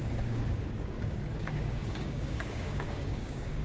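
Small waves washing over a pebble and rock shoreline, heard as a steady outdoor wash with a low hum under it and a few light clicks.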